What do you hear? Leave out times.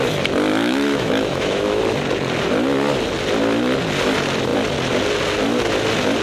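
Dirt bike's engine heard close up from a camera on the bike, revving up and down again and again as it rides through deep sand.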